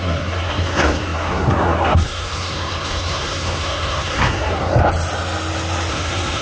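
Carpet extraction machine's vacuum motor running steadily while its stair hand tool is drawn over the carpet, with four brief knocks as the tool is moved on the step.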